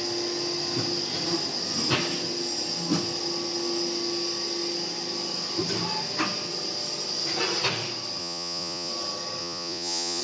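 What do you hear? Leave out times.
ZC4-10 automatic interlocking compressed earth brick machine running: a steady motor hum with a high whine, and scattered metallic clanks and knocks.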